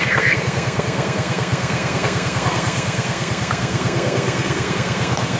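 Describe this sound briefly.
Kawasaki KVF 750 quad's V-twin engine running steadily at low revs as the ATV rolls slowly down a steep dirt trail, with a few short sharp sounds over it.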